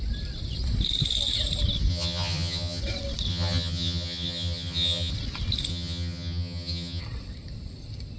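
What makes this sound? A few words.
frying oil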